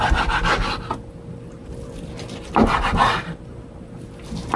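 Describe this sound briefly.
Kitchen knife slicing through boiled pork on a wooden cutting board.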